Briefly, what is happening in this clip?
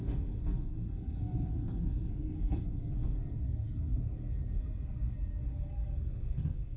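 Iga Railway electric train's running rumble heard in the cab as it slows along a station platform to a stop, its motor whine falling in pitch.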